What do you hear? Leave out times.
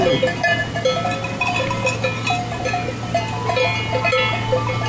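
Bells tinkling in scattered, irregular notes over a low steady hum.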